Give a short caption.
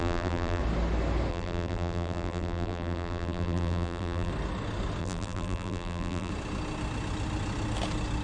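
Carthago C-Tourer motorhome's engine running steadily at low revs as it drives slowly out of a hall and across a paved yard.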